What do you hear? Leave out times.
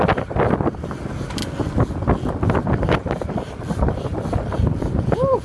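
Twin Yamaha V250 outboard motors running under way with rushing wake water, much of it covered by wind buffeting the phone's microphone.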